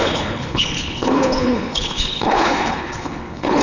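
Tennis rally: four sharp racket strikes on the ball, evenly spaced about 1.2 s apart, with brief high squeaks of tennis shoes on the hard court between shots.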